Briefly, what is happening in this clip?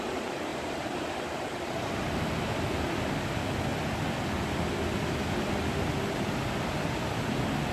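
Ornamental fountain running: water jets falling into the pool with a steady splashing rush.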